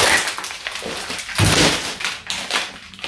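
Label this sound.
plastic bag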